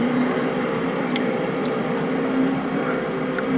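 A steady low mechanical hum with an even background hiss and a few faint ticks.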